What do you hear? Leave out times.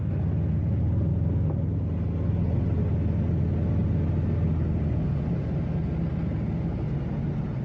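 Engine of a small utility vehicle running as it drives along, a steady low hum.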